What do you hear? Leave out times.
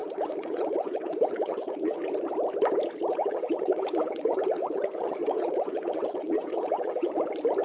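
Aquarium air bubbles streaming up through water: a steady, dense bubbling made of many small gurgles and pops.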